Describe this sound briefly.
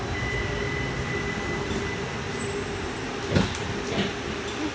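Tempe streetcar running, heard from inside the car, its low rumble gradually dying down.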